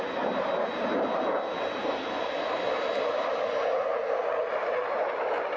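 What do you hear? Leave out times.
Polish Air Force MiG-29's twin RD-33 turbofan engines running loud and steady as the jet flies past.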